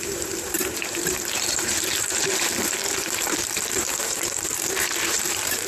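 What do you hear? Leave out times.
Breaded mushroom chops deep-frying in a wok of hot oil: a steady sizzle with many fine crackling pops.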